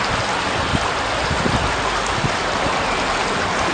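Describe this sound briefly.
Flowing river water: a steady, even rushing.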